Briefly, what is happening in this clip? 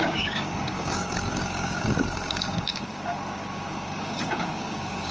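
JCB 3DX backhoe loader's diesel engine running steadily while its backhoe bucket tears out bushes.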